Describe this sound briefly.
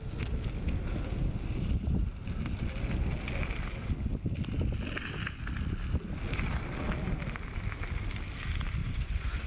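Mountain bike running fast down a loose gravel trail: steady wind buffeting on the action camera's microphone over the crunch of knobby tyres on gravel, with scattered small knocks and rattles from the bike.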